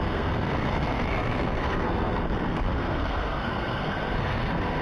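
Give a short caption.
Onboard sound of an electric RC car on asphalt: the electric motor's whine rises and falls over and over with the throttle through the corners, over loud rumbling road and vibration noise on the car-mounted microphone.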